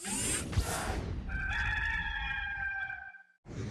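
A loud whoosh, then a rooster crowing once, a long held call of almost two seconds, and a short whoosh near the end.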